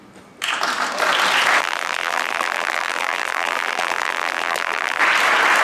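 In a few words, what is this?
audience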